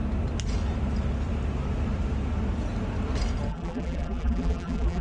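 Boat machinery running with a steady low rumble as a hoist lifts a heavy tuna out of the hold. A sharp click comes about half a second in and another about three and a half seconds in.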